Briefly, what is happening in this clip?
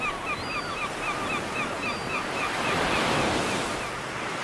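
Sea waves washing ashore in slow swells, with wind. Birds call over it.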